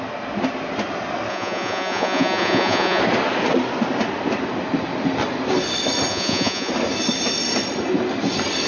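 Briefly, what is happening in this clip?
SBB double-deck push-pull passenger train with an Re 460 electric locomotive rolling slowly over the curves and points of a station throat.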